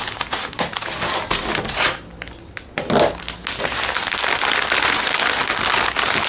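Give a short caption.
Paper wrapped around a roll cake crinkling and rustling under the hands as it is smoothed, creased and pressed along a ruler, in uneven spells of louder and softer rustles.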